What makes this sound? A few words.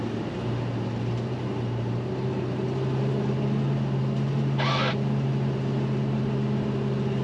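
diesel engine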